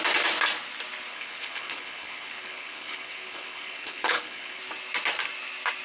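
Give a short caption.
Small hammer driving small nails through the edge of a PVC pipe into wooden dividers, in four bursts of rapid taps with scattered single strikes between.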